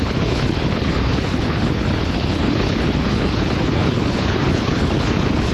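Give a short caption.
Steady wind rushing over the microphone of a motorcycle-mounted camera at riding speed, with the Yamaha Tracer 7's parallel-twin engine running underneath.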